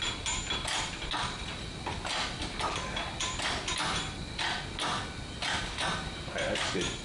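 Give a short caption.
Hydraulic hoist being pumped to lift an engine out on chains.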